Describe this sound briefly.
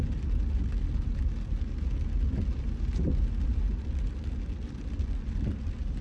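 A car driving in rain.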